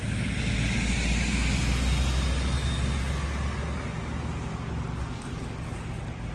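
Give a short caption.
Road traffic passing on a wet road.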